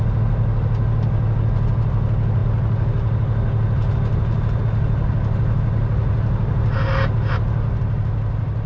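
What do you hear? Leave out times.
Caterpillar C15 diesel in a Peterbilt 379 semi running steadily at cruise, a deep steady drone inside the cab with road noise.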